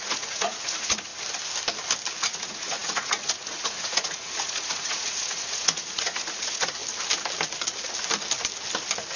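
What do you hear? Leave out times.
Hail and rain falling on a wooden porch deck and concrete walkway during a thunderstorm. A steady hiss is thick with sharp ticks and clicks of half-inch to one-inch hailstones striking.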